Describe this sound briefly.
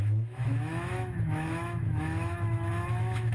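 Demolition derby car's engine running loud and distorted inside the stripped cabin.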